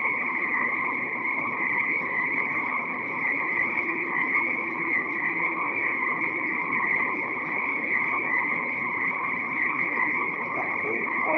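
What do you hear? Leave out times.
Dense chorus of Pacific tree frogs calling continuously, a steady high massed trilling.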